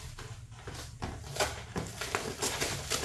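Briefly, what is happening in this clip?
Hands opening a cardboard box: an irregular run of rustling, scraping and tearing noises.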